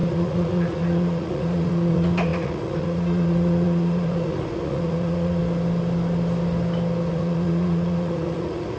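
Steady low electrical hum of a running kitchen appliance, with a light clink about two seconds in and another near the end as items go into a dishwasher rack.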